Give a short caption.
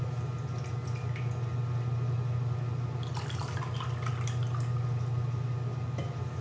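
Vegetable broth poured from a ladle through a plastic sieve into a cup, trickling and dripping.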